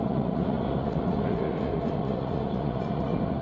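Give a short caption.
Steady drone of a car ferry's engines while under way.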